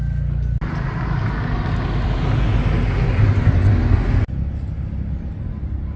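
A road vehicle going past, heard as a broad rush of road noise that swells and then fades, with a low engine rumble near its loudest point. It starts and stops abruptly, with quieter steady background before and after.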